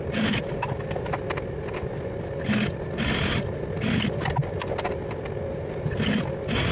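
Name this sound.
sewing machine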